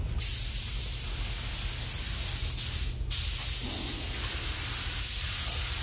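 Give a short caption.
Compressed-air paint spray gun hissing while it sprays a finish coat.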